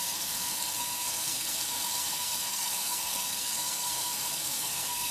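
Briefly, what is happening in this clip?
NS ML-100 tube sanding and polishing machine running, its abrasive belts grinding on a 55 mm tube fed through the planetary head: a steady high hiss with a faint steady whine.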